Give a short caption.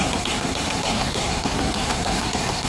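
Electrospark deposition coating.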